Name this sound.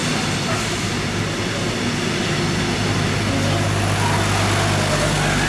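freight train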